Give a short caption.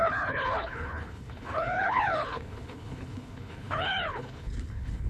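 Newborn British shorthair kittens mewing: thin, high cries that rise and fall in pitch.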